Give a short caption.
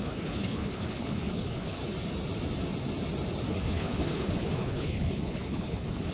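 Sea waves breaking and washing up a sandy beach: a steady rushing noise of surf, heavy in low rumble.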